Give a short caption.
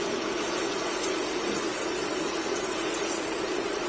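Duck curry sizzling and simmering in a stainless steel pot, over a steady hum, as a knife is pushed into the meat to test that it is cooked.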